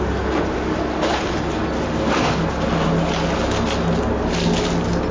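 Hands rustling through a soft netbook carry bag and crinkling the plastic sleeve of a driver CD as it is pulled out: scattered light rustles and clicks, one sharper one about halfway through, over a steady low hum.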